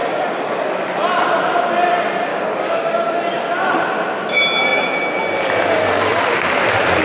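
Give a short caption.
Boxing crowd shouting and cheering.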